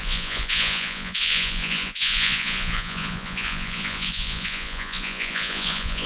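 Footsteps walking along a path, a noisy scuff about every two thirds of a second, over a steady low rumble.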